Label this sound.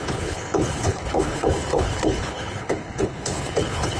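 chopping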